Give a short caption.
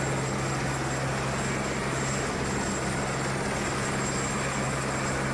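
Airbus light helicopter running on the ground with its rotors turning: a steady high turbine whine over a low, constant rotor hum.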